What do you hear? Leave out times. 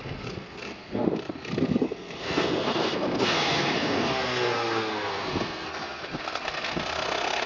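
Small 50–70cc two-stroke dirt bike revving and accelerating close by, its pitch rising and falling again and again.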